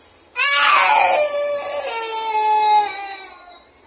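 A toddler crying: one long, loud wail that starts about half a second in, slides down in pitch and trails off near the end.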